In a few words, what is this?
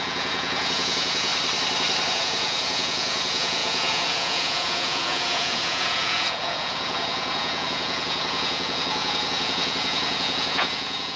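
band saw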